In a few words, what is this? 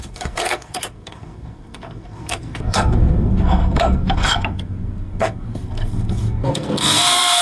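bandsaw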